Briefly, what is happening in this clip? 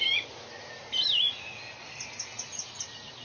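Birds chirping and singing in turn.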